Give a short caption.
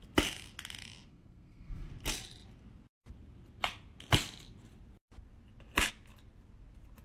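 Plastic pin art toy.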